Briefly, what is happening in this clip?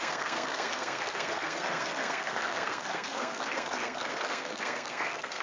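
A few sharp glass clinks.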